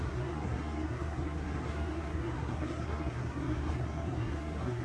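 Steady low mechanical hum with a constant rushing noise over it, unchanging throughout.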